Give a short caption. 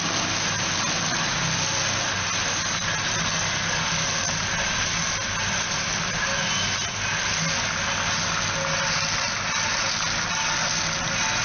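Cocoa bean roasting machine running, with a steady motor hum under a continuous rushing rattle of dried cocoa beans being stirred and poured.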